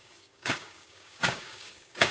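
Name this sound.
machete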